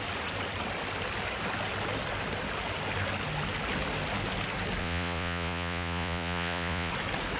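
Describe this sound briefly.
Rushing creek water running high after heavy rain.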